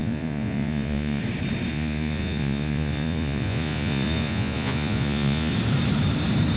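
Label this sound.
airliner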